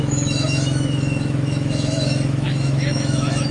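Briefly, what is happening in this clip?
Outdoor ambience at a cricket ground: a steady low hum, with frequent short high chirps and faint distant voices over it.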